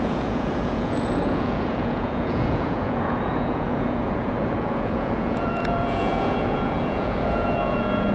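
Seibu Ikebukuro Line electric commuter train running at the platform: a steady rumble, joined about five and a half seconds in by a few thin, steady, high whining tones.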